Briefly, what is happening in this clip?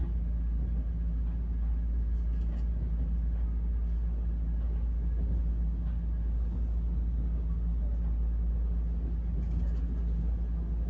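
Steady low rumble of a vintage passenger carriage rolling along the rails behind a steam locomotive, heard from inside the car, with a constant low drone and now and then faint clicks and rattles.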